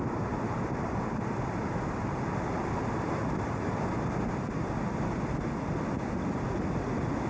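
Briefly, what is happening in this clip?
A car driving: a steady rush of wind on the microphone mixed with tyre noise on the road, with no engine note standing out.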